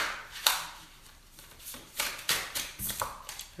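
Tarot cards handled on a tabletop: one sharp slap of a card laid down at the start, a second softer tap shortly after, then light flicks and rustles of the deck being handled, with a few quiet clicks in the second half.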